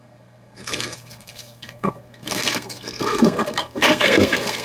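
Packaging and small parts being handled: irregular crinkling and rustling with a few short clicks. It starts about a second in and is loudest near the end.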